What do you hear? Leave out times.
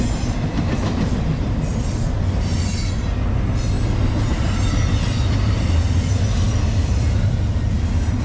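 Double-stack intermodal freight train rolling past: a steady heavy rumble of the container cars, with high-pitched wheel squeal coming and going over it.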